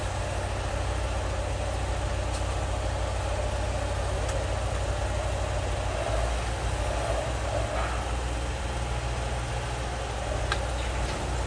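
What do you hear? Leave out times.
An engine drones steadily.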